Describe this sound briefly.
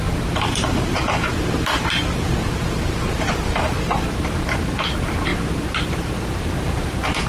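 Scattered light clicks and taps, a dozen or so at irregular intervals, from hand work on the hose fitting of a Magura MT5 brake lever as the brake line connection is tightened.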